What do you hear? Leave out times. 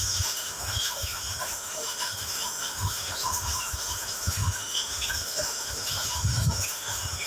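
Steady background hiss with irregular low thumps and bumps from a handheld phone being moved about, and scattered faint small ticks.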